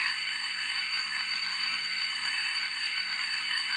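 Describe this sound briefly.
Sound decoder of an Atlas HO-scale GP40 model locomotive playing its diesel prime-mover sound through the model's small speaker.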